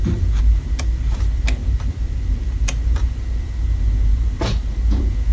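Sheets of patterned scrapbook paper being leafed through by hand: a string of light, short paper flicks and ticks over a low steady hum.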